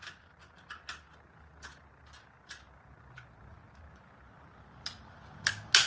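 Light metallic clicks and clinks of a chainsaw chain and small hand tools being handled, a few faint ones spread out, then several loud sharp clacks close together near the end.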